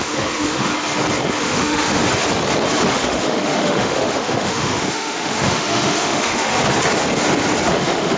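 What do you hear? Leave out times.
Small motorboat under way at speed: a steady rush of wind on the microphone and water over the hull, with the boat's engine running underneath as a faint steady hum.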